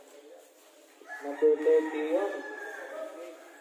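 A rooster crowing once: one drawn-out call of about two seconds, starting a little over a second in.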